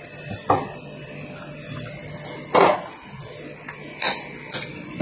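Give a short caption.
A steel spoon and kitchen containers clinking and knocking against a bowl in a few separate strokes.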